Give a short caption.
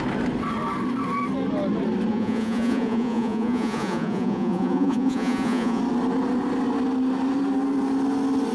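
Several autocross cars' engines running and revving on a dirt track, their pitches rising and falling as they accelerate and pass.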